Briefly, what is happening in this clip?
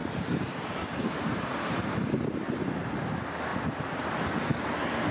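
Steady road traffic on a multi-lane highway, tyres and engines of passing cars, mixed with strong wind buffeting the microphone in a low, gusty rumble.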